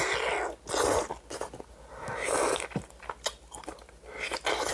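Close-up eating sounds: a man biting and chewing mussel meat straight from the shell, with wet mouth noises in short spells and a few small clicks.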